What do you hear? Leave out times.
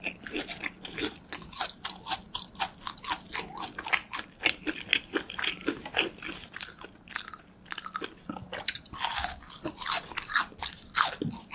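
Close-miked eating sounds: crisp bites into breaded fried cheese sticks and wet chewing, a dense run of irregular crunches and mouth clicks.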